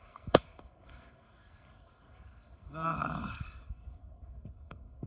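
A single sharp click about half a second in, then a brief wordless vocal sound from a person around three seconds in, over faint outdoor ambience.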